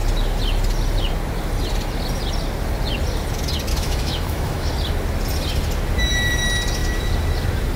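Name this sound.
footsteps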